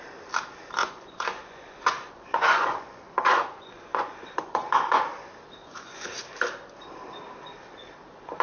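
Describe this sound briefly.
Kitchen knife finely chopping onion on a cutting board: a string of sharp, irregular knocks.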